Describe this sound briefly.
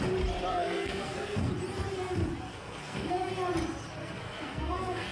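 Electric 1/10-scale RC buggies racing, their motors whining and rising and falling in pitch with each burst of throttle, with occasional thumps.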